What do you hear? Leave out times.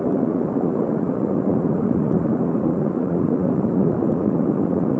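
Steady low outdoor rumble.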